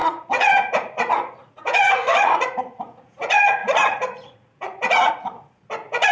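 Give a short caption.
Chicken calling over and over.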